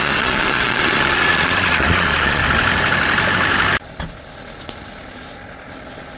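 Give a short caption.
Kia Bongo III refrigerated truck's engine running as the truck drives slowly around inside a large shed.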